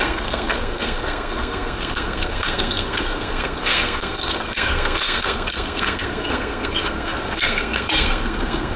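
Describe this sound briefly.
Close-up chewing and biting into fried chicken wings, quiet.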